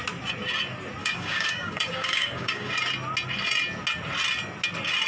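Metal spatula and knife scraping and tapping on a flat griddle as a crispy butter pancake slab is cut and its pieces loosened: a quick, irregular run of clicks and scrapes.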